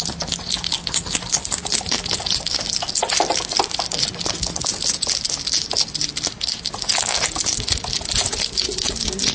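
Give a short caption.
A hedgehog scrabbling over wood-pellet bedding and in a plastic exercise wheel.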